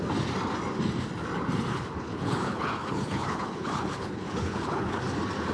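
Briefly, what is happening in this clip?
Freight train boxcars and gondolas rolling past: a steady rumble and clatter of steel wheels on the rails, with scattered clicks.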